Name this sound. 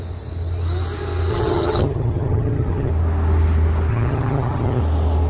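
cordless drill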